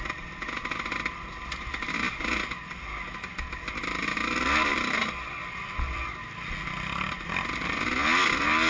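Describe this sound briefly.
Dirt bike engine heard close up from on the bike while riding a wooded trail, revving up and down again and again with the throttle.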